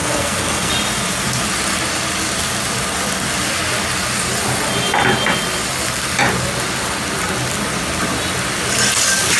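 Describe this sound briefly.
Water poured into hot oil and sliced onions in a metal wok sizzles loudly, the hiss slowly dying down. Later a metal spatula stirs the pan.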